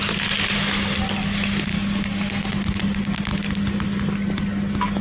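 Cats eating scraps off a plastic bag: quick, irregular clicks of chewing and crinkling plastic, thickest in the middle, over a steady low hum.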